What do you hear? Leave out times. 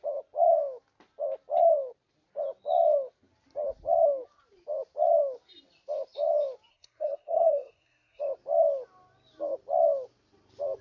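Spotted dove cooing.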